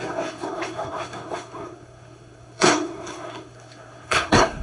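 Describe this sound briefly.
Serrated bread knife sawing through a nori sushi roll with a few soft rasping strokes, set among sharp knocks.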